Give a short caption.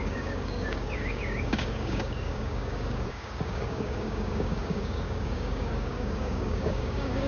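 Honeybees buzzing around an open hive: a steady, dense colony hum. A few brief knocks, from handling during the inspection, stand out over it.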